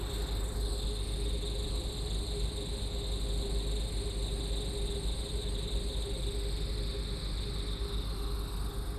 basel, dreispitz, lüftung an bahngleisen
abends im bahn- und verladegelände dreispitz, die aussenlüftung eines kühlgebäudes an den bahnanlagen
soundmap international
social ambiences/ listen to the people - in & outdoor nearfield recordings